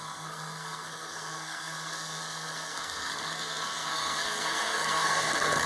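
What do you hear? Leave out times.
Two HO scale model locomotives running on parallel tracks: a steady motor hum with wheel-on-rail running noise that grows steadily louder as they approach.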